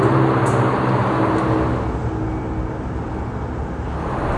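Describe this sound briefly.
Rumble of a passing vehicle.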